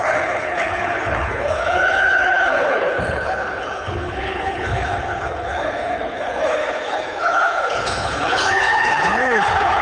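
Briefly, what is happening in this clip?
Basketball game in a gym: the ball bouncing on the hardwood court amid voices of players and onlookers, echoing in the large hall.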